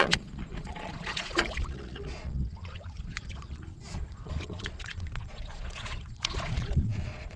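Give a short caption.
Water splashing and sloshing at the side of a small boat, with irregular knocks.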